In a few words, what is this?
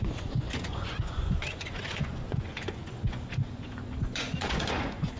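door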